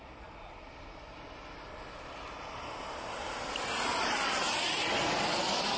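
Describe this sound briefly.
SW190 turbine of a 2.6 m L-39 model jet flying past.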